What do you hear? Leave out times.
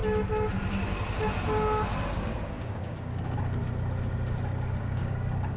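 Auto-rickshaw engine running steadily, heard from inside the cab.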